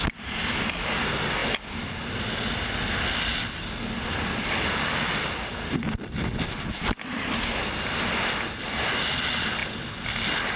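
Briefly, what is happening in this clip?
Loud, steady rush of freefall wind buffeting the camera's microphone, with brief dropouts.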